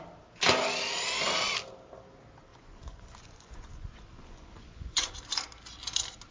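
Milwaukee M12 cordless impact driver run for about a second, its pitch rising as it spins up, backing a screw out of the condenser's cabinet. A handful of short sharp clatters follow near the end.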